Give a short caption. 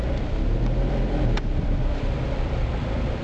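A car driving slowly, heard from inside the cabin: a steady low engine and road hum with scattered light clicks and knocks.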